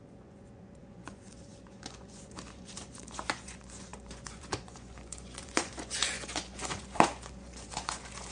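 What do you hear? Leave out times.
Plastic shrink wrap crinkling and tearing as it is pulled off a cardboard trading-card booster box, with a few sharp taps and knocks as the box is handled.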